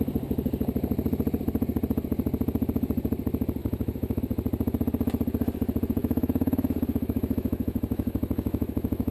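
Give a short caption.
Off-road vehicle engine running hard on a rough trail, its pitch rising and falling with the throttle, with rattling from the bumpy ride.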